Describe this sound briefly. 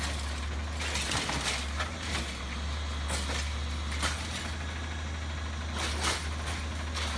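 Automated side-loader garbage truck at work.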